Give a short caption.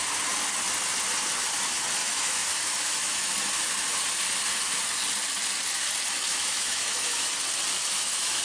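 Marx O gauge tin toy electric trains running on tinplate track: a steady whirr of the motors and rattle of tin wheels on the rails.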